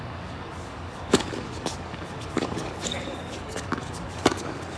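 Tennis ball struck by racquets and bouncing on a hard court during a doubles rally: about five sharp pops, spaced half a second to a second apart, the loudest about a second in. There is a brief high squeak around three seconds in.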